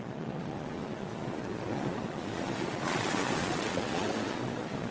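Sea waves washing on a rocky shore, with wind blowing on the microphone; a louder wash of surf comes about three seconds in.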